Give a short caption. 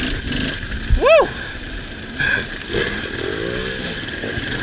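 Suzuki DR350's single-cylinder four-stroke engine being ridden off-road, the revs rising and falling with the throttle.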